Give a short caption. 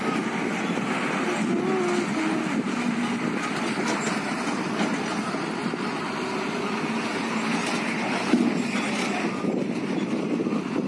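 Steady truck engine noise, an even running sound without distinct beats or revving.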